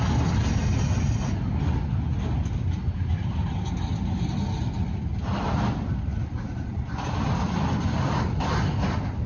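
Heavy vehicle running with a steady low rumble, with rushes of noise about five and a half and seven and a half seconds in.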